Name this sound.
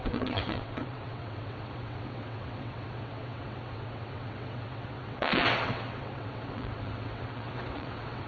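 pellet gun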